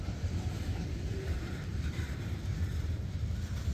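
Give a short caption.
Freight train cars of covered hoppers and tank cars rolling past: a steady rumble of steel wheels on rail.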